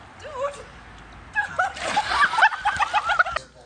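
A high-pitched human voice making a string of short, wordless cries that rise and fall, starting about one and a half seconds in and cutting off abruptly just before the end.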